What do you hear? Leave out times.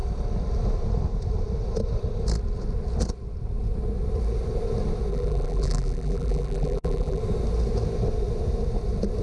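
Wind rushing over a bicycle-mounted action camera's microphone while racing on a road bike, with a steady hum underneath and a few short high ticks.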